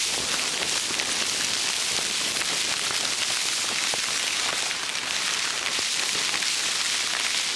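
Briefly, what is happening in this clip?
Heavy rain falling on a tent's fabric, heard from inside the tent: a loud, steady hiss of countless small drop impacts, keeping up without a break.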